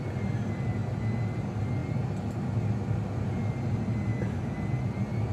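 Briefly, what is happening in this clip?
A film soundtrack playing through the old TV cabinet's large speaker, between lines of narration: a steady low engine-like rumble with a faint wavering high tone.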